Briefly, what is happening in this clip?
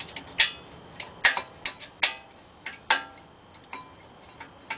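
Irregular metallic clicks and clinks, some ringing briefly, as a new front brake pad with its shim is handled and fitted against the caliper bracket and its pad clips.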